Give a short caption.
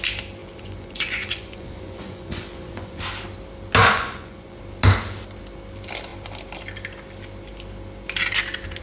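Eggs tapped on the rim of a plastic bowl and cracked open: a few sharp clicks.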